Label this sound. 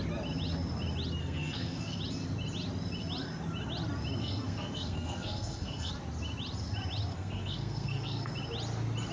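animal call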